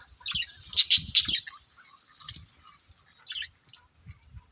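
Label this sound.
budgerigar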